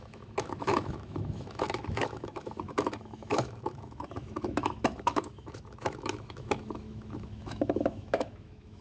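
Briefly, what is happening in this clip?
Hand-cranked plastic nut chopper crushing nuts: an irregular run of clicks, clinks and crunches as the blades turn and break the nuts.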